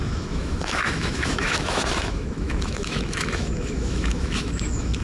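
A backpack zipper pulled open in one quick rasp, followed over the next couple of seconds by rustling of fabric and gear with a few light clicks, then softer handling noise.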